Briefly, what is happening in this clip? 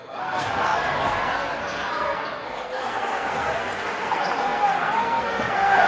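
A basketball bouncing on a gym's hardwood floor, with spectators' voices and shouts echoing around the hall.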